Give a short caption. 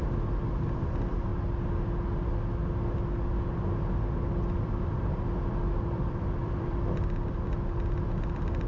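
Interior noise of a Honda Civic Hybrid at about 189 km/h on its top-speed limiter: a steady, loud rush of wind and tyre noise over a low rumble.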